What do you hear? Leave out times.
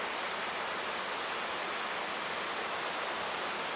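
Shallow river rushing steadily over rocks in rapids: a constant, even roar of white water with no bird calls heard above it.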